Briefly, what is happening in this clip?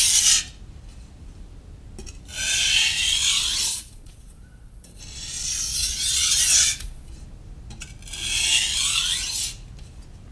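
A steel knife blade being sharpened on a Naniwa Professional (Chosera) 600-grit whetstone.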